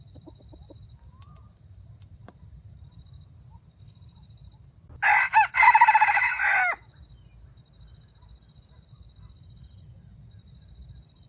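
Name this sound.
rooster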